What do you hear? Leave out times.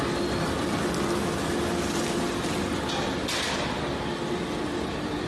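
Industrial plastic waste shredder and its feed conveyor running, a steady mechanical din with a constant hum.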